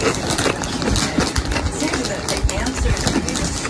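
A person chewing crunchy tortilla chips with the mouth closed: a run of irregular quick crunches and mouth clicks, with a faint voice underneath.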